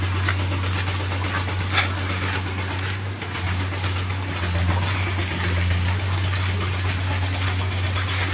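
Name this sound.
vehicle engine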